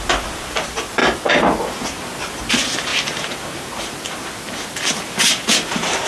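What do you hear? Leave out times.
A few faint knocks and clicks of someone moving about and handling things in a small room.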